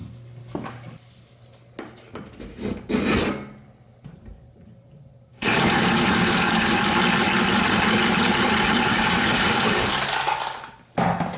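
A few knocks and rattles, then a Milwaukee M12 cordless copper tubing cutter starts abruptly about five and a half seconds in and runs steadily for about five seconds, cutting through a copper water-supply stub. It stops near the end, followed by a few sharp clicks.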